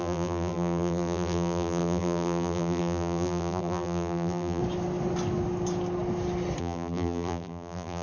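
Cabin noise of an E657-series limited express train running at speed: a steady rumble of wheels on rail with faint ticks and a steady low hum that stops about six and a half seconds in, after which the noise drops a little.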